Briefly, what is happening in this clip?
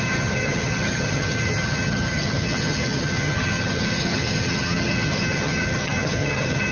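Wooden heritage passenger carriages of a steam train rolling past on the rails: a steady low rumble of wheels on track.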